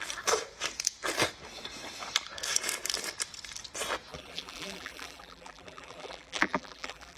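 Shell of a large prawn crackling and tearing as it is peeled apart by hand, in irregular crisp snaps, with close-up sucking and chewing at the mouth.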